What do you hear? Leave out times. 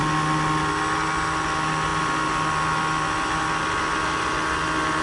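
Ryobi ONE+ cordless rotary tool running steadily with a high whine through its flexible shaft.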